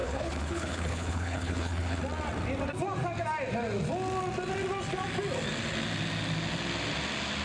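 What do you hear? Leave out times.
Modified pulling tractor with several engines pulling a weight-transfer sled at full throttle.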